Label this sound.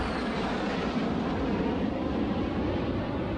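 jet aircraft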